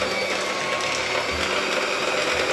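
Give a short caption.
Electric hand mixer running steadily, its beaters whisking cake batter with milk in a stainless steel bowl.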